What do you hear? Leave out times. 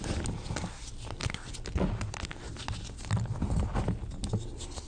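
Hands crushing and crumbling blocks of Z Athletic gym chalk coated in holi powder: a dense, steady run of crunching and crackling as the hard chalk chunks break apart and grind together.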